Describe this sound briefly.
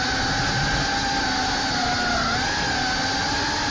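FPV quadcopter's motors and propellers whining steadily, heard from its onboard action camera, the pitch wavering up and down a little as the throttle changes.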